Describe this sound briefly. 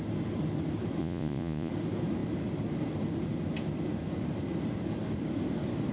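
Airliner engines and airflow heard inside the cabin during takeoff and climb-out: a steady, loud low rumble.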